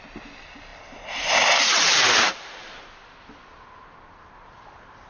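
Firework bomb rocket lifting off with a loud whoosh that lasts about a second, starting about one and a half seconds in, then fading as it climbs.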